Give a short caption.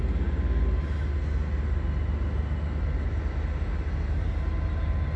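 Container freight train close by, making a steady low rumble.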